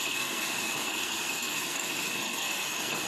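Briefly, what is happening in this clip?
Horizontal band sawmill running and sawing through a large log, a loud steady mechanical noise with a high whine.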